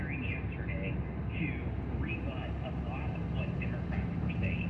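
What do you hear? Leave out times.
Steady road noise inside a car's cabin at highway speed on wet pavement, a constant low rumble with tyre hiss, with indistinct talk from the car radio running underneath.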